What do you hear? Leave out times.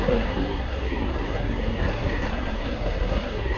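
Honda Africa Twin motorcycle running at a steady cruising speed, its engine drone mixed with wind and road noise.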